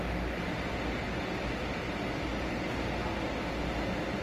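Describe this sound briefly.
São Paulo Metro Line 2 train heard from inside the car while running underground: a steady rumble of wheels on rail and running gear.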